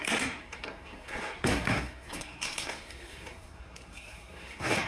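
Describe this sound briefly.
Knocks and clatter of a hinged pair of metal-framed solar panels being unfolded and stood up on a concrete floor, in three bursts.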